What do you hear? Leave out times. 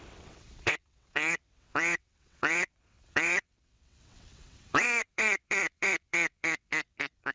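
Mouth-blown mallard duck call: five drawn-out hen quacks.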